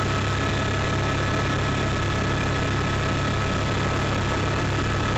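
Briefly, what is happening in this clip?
Eurocopter AS350 B3 helicopter in flight, heard from inside the cabin.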